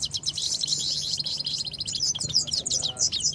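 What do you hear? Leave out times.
Caged songbirds singing without pause: a fast, high, busy twittering of rapid trills and chips, with several songs overlapping.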